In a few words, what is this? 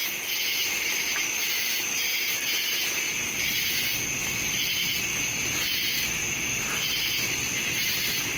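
insects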